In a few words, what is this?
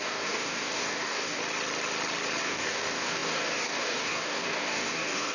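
snowblower engine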